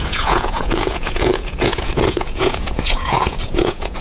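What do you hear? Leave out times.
Hard clear ice being bitten and chewed by a person: a continual run of sharp crunches and cracks as the ice breaks between the teeth.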